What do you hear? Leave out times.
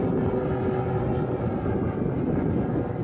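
Light aircraft flying overhead, its engine a steady drone that slowly fades.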